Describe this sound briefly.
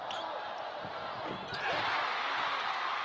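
Live basketball game sound in a gym: a ball bouncing on the hardwood court and a crowd talking and shouting.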